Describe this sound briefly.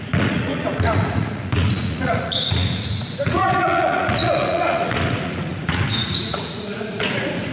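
Live basketball game sound in a large gym: players' voices, with a basketball bouncing on the hardwood floor, in a hall echo. The sound changes abruptly at several edit cuts.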